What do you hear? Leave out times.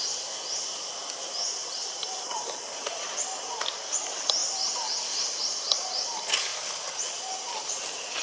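Outdoor nature ambience of birds chirping, with scattered light clicks.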